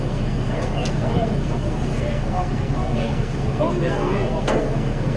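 Players' distant shouts and calls across an outdoor soccer pitch over a steady low rumble, with a sharp knock about four and a half seconds in.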